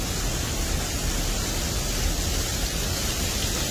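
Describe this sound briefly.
Pailón del Diablo waterfall heard from right beside it: a loud, steady rush of falling water and spray, heaviest in the deep low end.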